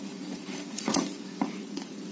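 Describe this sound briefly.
Screwdriver tightening a screw on the metal barrel cover of an electric soldering iron: several sharp metal clicks and scrapes, over a faint steady hum.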